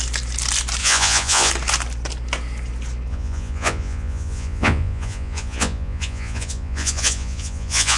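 Trading-card pack wrappers crinkling and tearing as packs are opened, in two spells of crackle: one from about half a second to one and a half seconds in, another near the end. A few single ticks of cards being handled fall in between.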